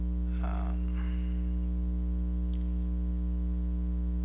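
Steady, loud electrical mains hum with its overtones, picked up on the recording line, with a faint brief noise about a second in.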